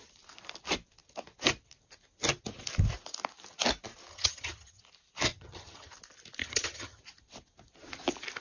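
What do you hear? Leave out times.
Hands squeezing, pulling and stretching a large soft slime: irregular runs of sticky clicks, crackles and pops as air pockets burst, with brief pauses.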